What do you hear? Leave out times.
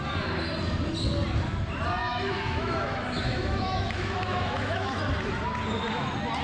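Foam dodgeballs thumping and bouncing on a hardwood gym floor amid players' shouts and calls during play.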